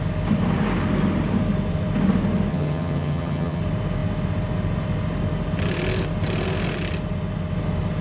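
Engines of utility bucket trucks running steadily, a low fast-pulsing drone with a faint steady hum above it. About five and a half and six and a half seconds in come two short bursts of hiss.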